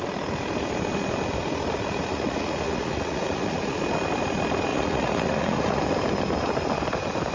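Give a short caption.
Steady roar of lava fountaining from an erupting Kīlauea fissure.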